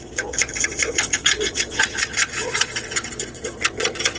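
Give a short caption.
Foam-pad ink blending tool swiped and dabbed over the torn edge of a paper scrap, a quick, uneven run of short scratchy strokes.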